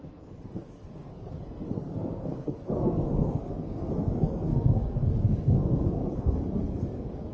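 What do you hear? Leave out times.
Steady rain hiss.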